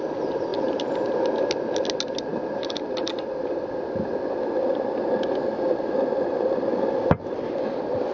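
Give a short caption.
Two propane gas burners firing under the boiler of a live-steam 1-inch scale Case traction engine model, a steady rushing hiss while steam pressure is raised.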